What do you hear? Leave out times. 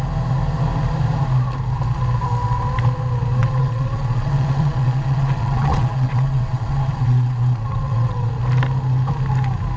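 ATV engine running under a rider on a rough dirt trail, its revs rising and falling with the throttle.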